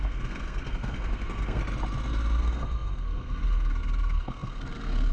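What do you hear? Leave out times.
Enduro dirt bike engines revving up and down repeatedly while riding rough off-road track, with a steady low rumble and scattered clattering knocks.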